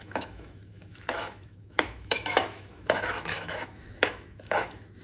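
A metal spoon stirring chickpeas and potato chunks in an aluminium saucepan, scraping and clinking against the pan in irregular strokes.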